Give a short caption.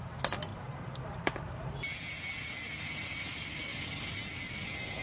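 Hand ratchet with socket turning a lower control arm bolt on a car.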